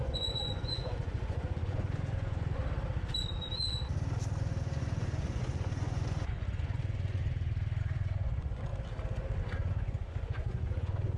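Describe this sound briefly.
Small motorbike's engine running while riding along a dirt track, heard from on the bike.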